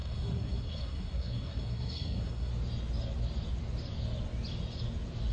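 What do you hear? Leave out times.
Outdoor nature ambience: a steady low rumble under faint, rapid high chirping like insects.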